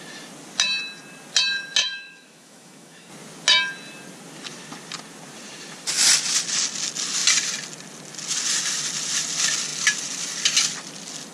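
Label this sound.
clinking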